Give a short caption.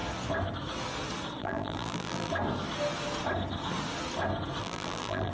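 Flatbed DTG printer running a print job, its double-head print carriage shuttling back and forth across the platen.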